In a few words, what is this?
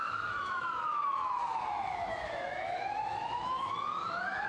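siren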